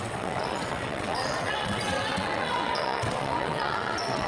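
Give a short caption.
A basketball bouncing on a hardwood gym floor during a youth game, with players, coaches and spectators calling out over it, echoing through the gymnasium.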